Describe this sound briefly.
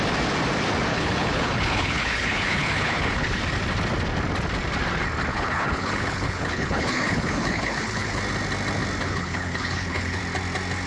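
1962 MZ 250cc single-cylinder two-stroke motorcycle engine running steadily under way, with wind and road noise from the sidecar.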